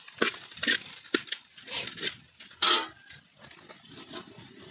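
A slotted metal ladle scraping and knocking against a metal pot while crumbled egg is scooped out, about seven short scrapes over the first three seconds, the one near three seconds longer than the rest. The last second or two is quieter.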